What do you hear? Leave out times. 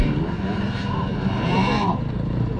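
Several enduro dirt-bike engines revving hard and repeatedly, the pitch rising and falling as the riders gas and back off on a soaked, slippery mud climb.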